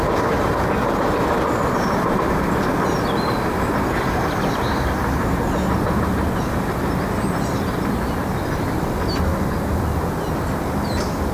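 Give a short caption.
Irish Rail 8300 class DART electric multiple unit pulling away.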